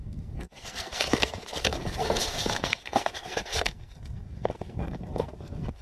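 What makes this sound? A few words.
footsteps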